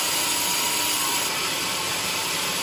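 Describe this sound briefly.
Band sawmill blade sawing lengthwise through a bayur log: a steady, loud sawing noise over the machine's running hum.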